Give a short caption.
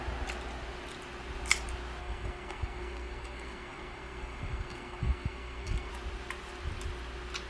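A person chewing and eating green mango with shrimp paste by hand: wet mouth sounds and scattered small clicks, over a steady low hum.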